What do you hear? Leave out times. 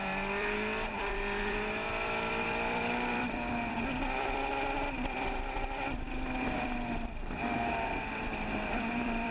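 Suzuki sport motorcycle engine running at high revs at motorway speed, with heavy wind rush on the microphone.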